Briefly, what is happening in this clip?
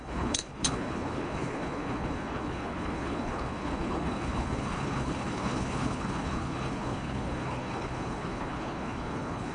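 Steady background noise of city road traffic, a low even rumble with no single vehicle standing out.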